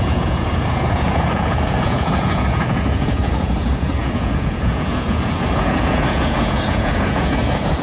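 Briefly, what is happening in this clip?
Freight cars of a long freight train rolling past.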